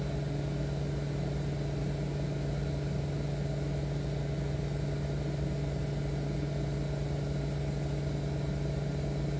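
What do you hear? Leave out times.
Steady electric hum of a small appliance running, one strong low tone with fainter higher tones above it, unchanging throughout.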